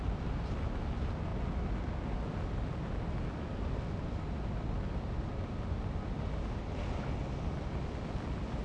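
Steady ambience of a city street in the rain: an even wet hiss over a low rumble, with no distinct events standing out.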